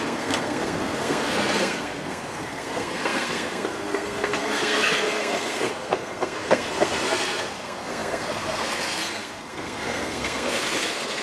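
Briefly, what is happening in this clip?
Wheels of a double-stack container train rolling past on the rail at close range.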